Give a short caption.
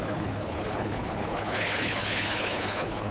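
AutoGyro MTOsport gyroplane in cruising flight: steady engine and pusher-propeller drone under rushing wind noise.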